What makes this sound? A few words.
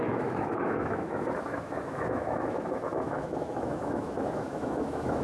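thunder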